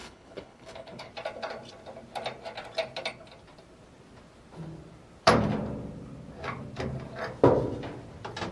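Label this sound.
draining water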